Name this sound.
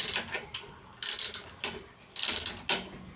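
ratchet wrench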